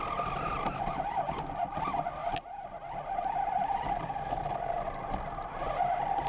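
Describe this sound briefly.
Radio-controlled truck's motor and drivetrain whining as it drives over dirt, the pitch rising and falling with the throttle.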